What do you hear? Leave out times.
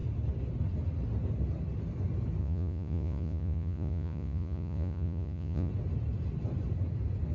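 Electric train with a ČD class 113 locomotive running steadily across a bridge, heard from on board: a continuous low rumble of wheels on rail and running gear.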